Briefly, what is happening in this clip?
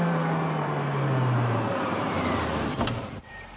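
A Maruti Gypsy jeep's engine slowing down as it pulls in and stops, its pitch falling steadily. A thin high squeal comes as it halts.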